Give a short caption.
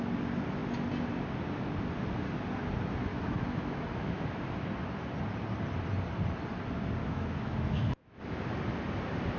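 Steady city traffic noise heard from high above the streets: a continuous low rumble of road traffic.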